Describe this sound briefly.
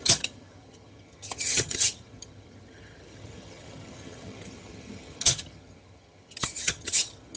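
Spring-loaded desoldering pump being cocked and fired against a circuit board's solder joints.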